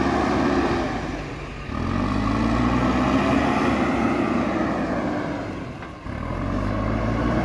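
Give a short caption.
JCB backhoe loader's diesel engine working hard.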